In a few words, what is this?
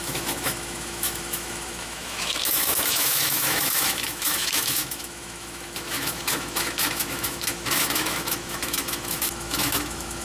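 stones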